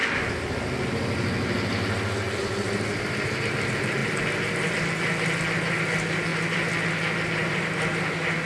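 A 3/4-inch twist drill in a CNC mill cutting a heavy hole in steel at reduced spindle speed under flood coolant. The cut starts suddenly, runs steadily over a low hum with a high ringing that grows stronger midway, and stops abruptly near the end. The ringing is chatter, which the machinist thinks comes from the drill tip engaging the top of the stock before the drill's sides are guided by the hole.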